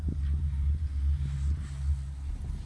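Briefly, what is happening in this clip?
Chairlift running.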